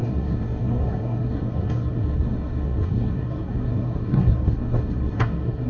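Room tone: a steady low hum, with a few faint clicks about two seconds in and again near the end.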